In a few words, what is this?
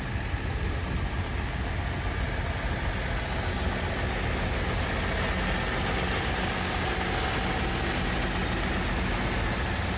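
truck engine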